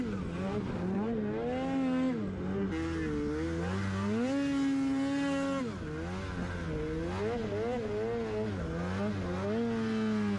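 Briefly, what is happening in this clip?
Polaris 850 twin-cylinder two-stroke snowmobile engine breathing through a Sled Shed Cooker Thing silencer, revving up and down with the throttle as the sled is ridden through deep snow.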